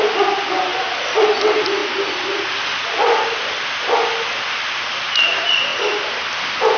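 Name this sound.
dog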